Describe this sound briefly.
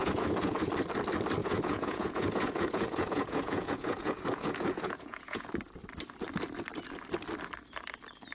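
Groundbait being handled for feeder fishing: a few scattered knocks.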